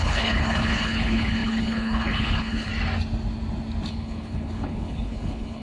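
Oslo Metro MX3000 train pulling out of the station and running away down the line, its running noise fading steadily and its hiss dropping away about three seconds in, over a steady low hum.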